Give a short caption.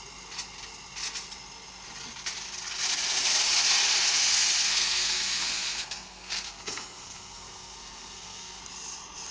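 Tow truck's engine idling steadily, with scattered clicks and clanks.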